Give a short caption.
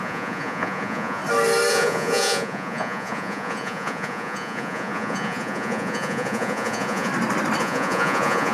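Miniature 7¼-inch gauge steam locomotive running along the track, with wheels clicking steadily over the rail joints.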